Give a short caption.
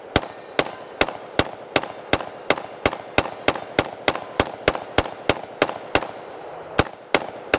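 Daewoo Max II (K2-pattern) semi-automatic rifle firing .223 ammunition in a rapid string of about thirty shots.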